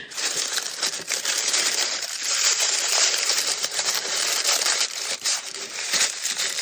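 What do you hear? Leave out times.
Wrapping being unwrapped by hand.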